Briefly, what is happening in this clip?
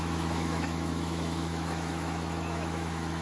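Dirt bike engines.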